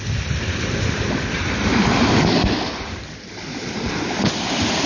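Small waves washing onto a sandy shore, with wind on the microphone. A sharp click about four and a half seconds in, and a fainter one a couple of seconds earlier.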